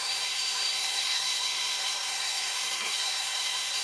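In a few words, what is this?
computer fan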